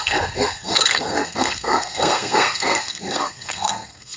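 Animal calls: a quick run of short yelping and growling sounds, with one sharp, high squeal about a second in.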